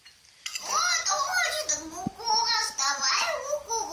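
A young girl's voice chattering, after a brief pause at the start, with a single short low knock about halfway through.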